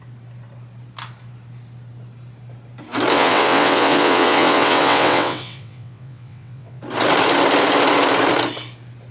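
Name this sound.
serger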